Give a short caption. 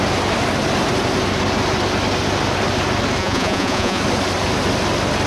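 A loud, steady rushing hiss of even noise that starts and stops abruptly.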